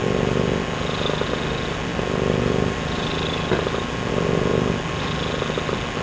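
A tabby cat purring softly, the purr swelling and fading with each breath about once every two seconds. A faint click about three and a half seconds in.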